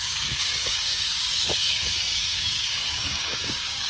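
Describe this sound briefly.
Steady high-pitched hiss of tropical forest ambience, with scattered soft clicks throughout.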